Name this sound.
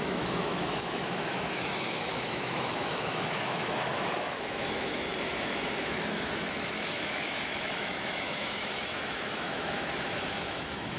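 jet engine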